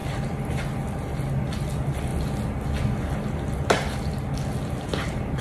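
Wooden spoon stirring a thick breadcrumb stuffing in an electric skillet: faint soft squishing and scraping with scattered light ticks, and one sharper knock of the spoon on the pan about three and a half seconds in.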